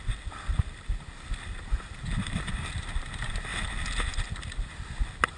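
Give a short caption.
Riding noise from a rigid 29er mountain bike on a rough track: a low rumble of wind buffeting the camera microphone and bumps from the ground, with frequent small rattles and knocks from the bike.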